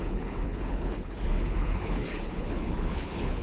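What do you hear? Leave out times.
Steady loud din of diesel engines on a ferry's vehicle deck.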